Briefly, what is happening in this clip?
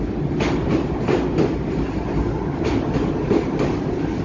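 R62A New York City subway train pulling into the station.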